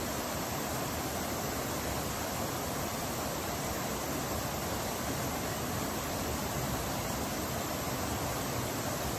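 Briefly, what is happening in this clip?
Tiered waterfall cascading over rock ledges into a pool: a steady, unbroken rush of falling water.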